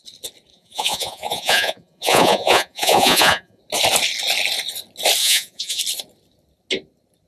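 Plastic cling film crinkling and tearing as it is stretched over a glass bowl, in a run of short rustling bursts lasting about five seconds, followed by a couple of faint ticks near the end.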